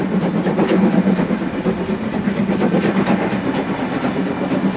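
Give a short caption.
Passenger train hauled by a Prussian T18 steam tank locomotive rolling past and moving away, its wheels clicking over the rail joints.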